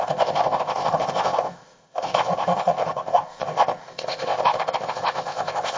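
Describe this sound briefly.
A screwdriver scraping and rasping at thick underbody rust-proofing around a hole in the wheel-arch sheet metal. It comes in long stretches of scraping with short pauses between them.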